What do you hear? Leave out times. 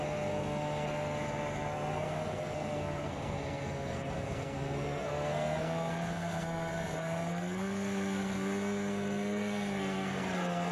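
Arctic Cat Jag 440 Deluxe snowmobile's two-stroke engine running under way.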